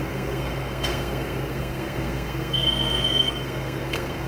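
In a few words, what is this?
ATP meter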